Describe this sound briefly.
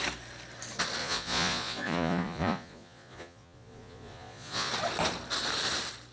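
Handling sounds as a head of broccoli is fetched and laid on a cutting board.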